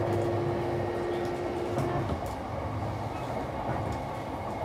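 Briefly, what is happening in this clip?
E233 series 3000 electric commuter train running, wheels rumbling on the rails.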